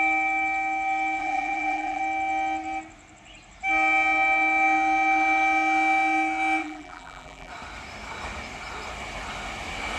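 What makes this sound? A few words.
train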